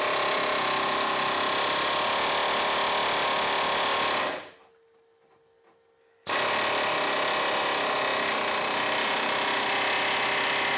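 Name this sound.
impact wrench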